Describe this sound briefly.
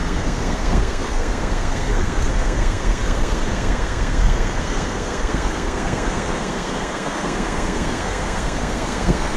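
River rapids: fast white water rushing over rocks in a steady, continuous wash.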